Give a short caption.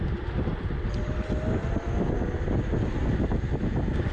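Steady wind noise buffeting the handlebar camera's microphone while riding an Emove Cruiser electric scooter, with a low rumble and small clicks from the ride underneath.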